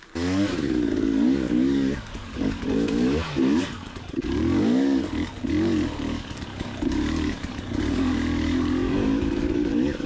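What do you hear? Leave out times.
Dirt bike engine being ridden hard on a rough trail, revving up and down over and over as the throttle is opened and chopped, its pitch rising and falling.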